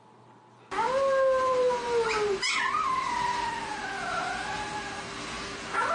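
Husky puppy howling: long high-pitched, wavering howls that slide down in pitch, starting about half a second in, with a fresh rising howl near the end.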